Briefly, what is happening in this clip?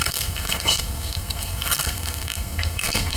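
Small flathead screwdriver prying at a plastic retaining clip on a Honda CR-V dashboard A/C vent: a few short scrapes and crunches of metal on plastic.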